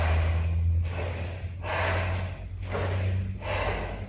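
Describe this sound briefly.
A woman breathing hard from exertion during a workout.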